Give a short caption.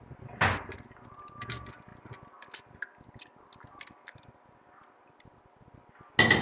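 Potato and carrot chunks tipped from a glass bowl into an aluminium pressure cooker: a few sharp knocks and clinks of bowl and vegetables against the metal pot, with fainter clicks as the pieces are pushed into place.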